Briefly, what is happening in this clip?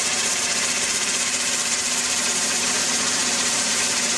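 Ultra-high-pressure water jet from a rotating nozzle blasting paint and rust off a steel ship's hull with water only, a loud steady hiss. A machine drone runs underneath.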